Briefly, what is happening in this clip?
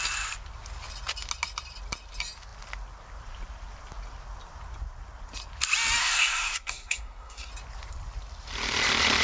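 Cordless drill/driver whirring in short runs, its pitch sliding up and down, as it backs the screws out of a metal bracket on a wooden post.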